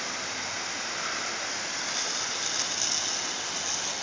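Garden hose spraying a jet of water onto a lawn: a steady hiss that grows a little louder and brighter about two seconds in.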